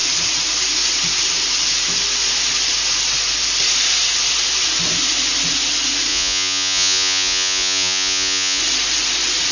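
Marinated salmon pieces sizzling on a hot, oiled grill pan: a steady hiss.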